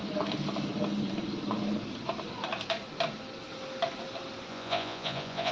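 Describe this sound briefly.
A spoon scraping and tapping chopped onion out of a plastic chopper bowl into a kadhai, making irregular clicks, over a steady sizzle of the onion frying in hot oil.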